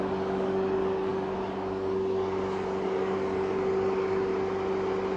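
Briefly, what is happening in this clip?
Electric drum wood chipper running with a steady hum and a few steady tones.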